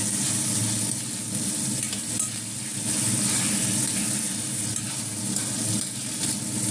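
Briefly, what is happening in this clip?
Marinated chicken pieces sizzling steadily as they fry in a stainless steel pan, stirred with a spoon that clicks sharply against the pan a few times.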